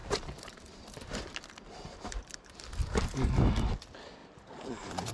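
A trail runner's steps and jangling gear on a steep mountain path: a run of light clicks and jingles, with a louder low rumble about two and a half seconds in that lasts about a second.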